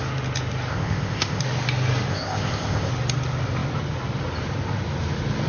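A few light, sharp clicks of small tools and engine parts being handled, over a steady low hum.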